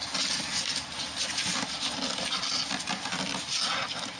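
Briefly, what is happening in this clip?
Ferrets and a kitten scuffling in and around a cardboard box.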